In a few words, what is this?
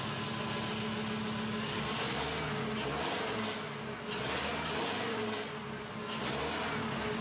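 car engine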